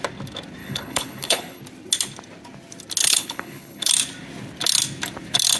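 Ratchet wrench with a 27 mm socket tightening a fitting down snug. A few single clicks at first, then from about three seconds in a steady run of short ratcheting bursts, about one every 0.7 s, as the handle is swung back and forth.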